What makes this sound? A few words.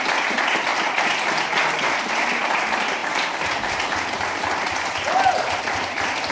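applause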